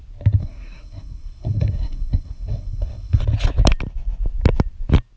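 Rumbling wind and handling noise on a hand-held camera's microphone, with repeated knocks and rubbing against it. A short sheep bleat comes about a second in.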